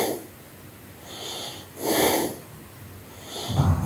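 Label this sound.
breathing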